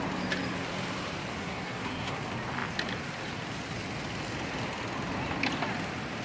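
Charcoal pit grill with racks of huli huli chicken on spits: a steady rushing fire noise with a few sharp metal clicks as the spit racks are turned by hand.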